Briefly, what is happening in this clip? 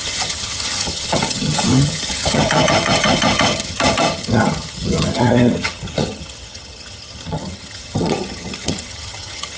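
Shrimp fried rice sizzling in a nonstick skillet while being constantly turned and flipped, with the utensils scraping and clicking against the pan.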